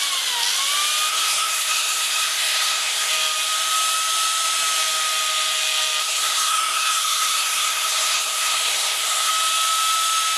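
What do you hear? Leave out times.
Arbortech Mini Pro carving tool running with a steady high whine as its small disc cuts grooves into a wooden board.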